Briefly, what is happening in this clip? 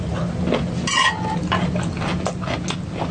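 Close-up eating sounds: broccoli and greens being chewed, with short, irregular clicks and clinks of a knife and fork against a plate.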